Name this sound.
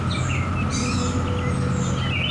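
bird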